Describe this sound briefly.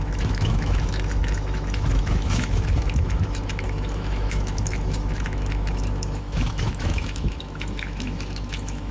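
Thin stream of tap water trickling into cupped hands, with a European goldfinch splashing as it bathes in the pooled water.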